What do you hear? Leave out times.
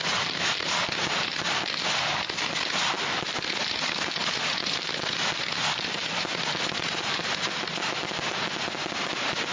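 Display fireworks firing in a dense, continuous barrage of rapid crackling reports.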